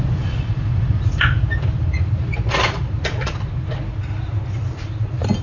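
Small hard tools clicking and tapping on a work surface a few times during hand repair work, with a sharp click about a second in and a brief scrape shortly after. A steady low hum runs underneath.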